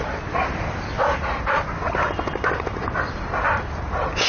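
Pit bulls making short, soft whines and grunts up close, with a quick run of clicks about halfway through. Near the end comes a short, loud, breathy burst.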